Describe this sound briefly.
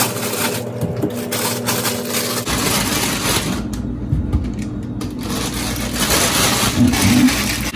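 Plastic food packaging crinkling and tearing as packaged Philly steak meat is unwrapped, with a few light knocks of handling, over a steady low hum.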